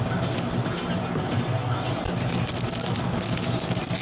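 Hands handling packaging: faint rustling and crinkling of plastic and cardboard, busiest in the second half, over a low steady hum.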